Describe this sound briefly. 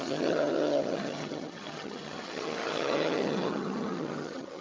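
Motor vehicles passing, with wind on the microphone.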